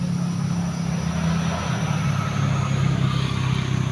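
A motor vehicle's engine running with a steady low hum that drops in pitch about halfway through.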